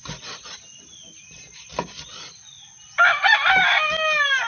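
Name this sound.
rooster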